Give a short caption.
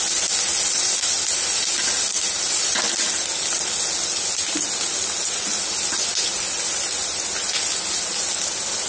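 Chopped onions sizzling in hot oil in a nonstick kadai, being sautéed.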